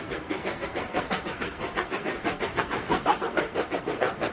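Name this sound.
steam locomotive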